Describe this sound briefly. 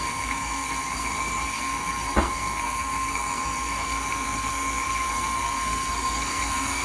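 KitchenAid stand mixer running at a steady speed, its wire whip beating cake batter in a glass bowl, with a steady motor hum and whine.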